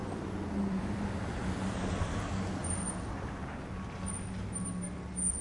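Road traffic rumbling past on a city street, with a loud, high-pitched squeal lasting about a second about one and a half seconds in, followed by several fainter, shorter high squeals.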